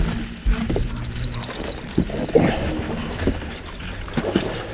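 Rod-and-reel handling noise as a bass is reeled in on a baitcasting reel: scattered short knocks and rubs over a steady low hum.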